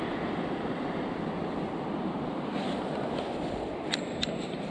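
Steady, even roar of ocean surf and wind, with a few faint ticks about four seconds in.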